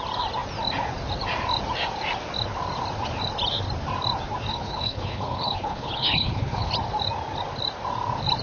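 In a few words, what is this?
insects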